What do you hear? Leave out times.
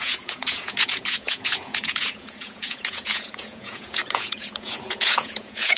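Steel masons' trowels scraping and tapping in wet cement mortar: scooping it from a metal pan and bucket and spreading it onto a brick structure, in many short, irregular strokes.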